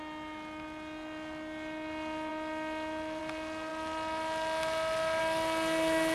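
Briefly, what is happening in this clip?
HobbyKing SuperG RC model airplane flying a pass.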